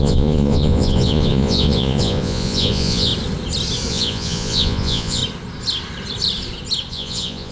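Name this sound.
thunder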